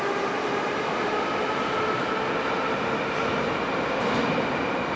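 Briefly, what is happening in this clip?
Moscow Metro Ezh3 / Em-508T train pulling away.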